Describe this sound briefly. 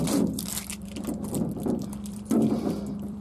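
Irregular rustling, scraping and light knocks from hands working at the van's bare metal roof and its wooden battens, over a faint steady hum.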